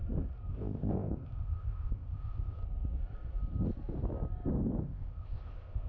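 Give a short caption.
A heavy-equipment backup alarm beeping, a single high tone repeated steadily, over a heavy low rumble of wind and walking on a helmet-mounted camera.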